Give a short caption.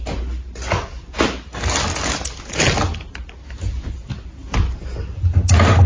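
Irregular clicks, knocks and thumps of things being handled and set down.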